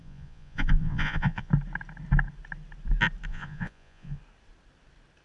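Firefighter turnout gear handled close to the microphone: a quick run of sharp clicks, knocks and rustles of heavy fabric and gear between about a half and three and a half seconds in, over low thumps.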